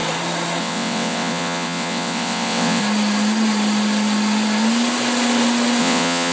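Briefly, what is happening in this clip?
Countertop blender motor puréeing a thick mix of steamed cauliflower and roasted red peppers.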